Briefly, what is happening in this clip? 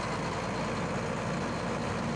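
Renault Premium hooklift truck's diesel engine running steadily.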